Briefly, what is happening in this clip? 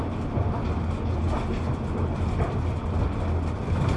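Bus engine and drivetrain heard from the back seat while under way, a steady low drone.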